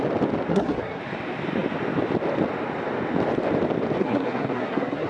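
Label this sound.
wind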